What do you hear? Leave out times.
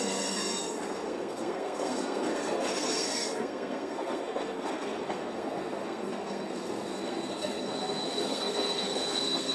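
Sydney single-deck 'red rattler' electric train approaching round a curve and passing close by, its rumble growing louder, with wheels clacking over the rail joints.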